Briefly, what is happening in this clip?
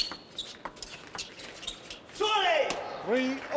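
Table tennis rally: the ball clicks sharply off bats and table about half a dozen times in quick succession.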